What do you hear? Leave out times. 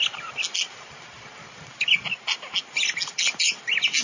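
Budgerigars chirping and squawking in short, sharp calls.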